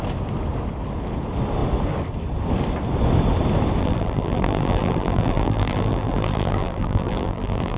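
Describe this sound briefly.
Wind rushing over a helmet-mounted camera on a downhill mountain-bike run, with the bike clattering and rattling over a rough dirt trail.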